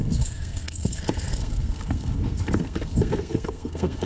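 Irregular knocks and taps, thickest in the second half, over a steady low rumble of wind on the microphone.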